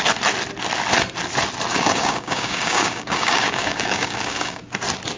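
White paper wrapping crinkling and tearing as it is pulled open by hand around a knife, a busy run of crackles and sharp snaps that thins out near the end.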